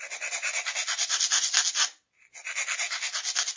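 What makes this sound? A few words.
file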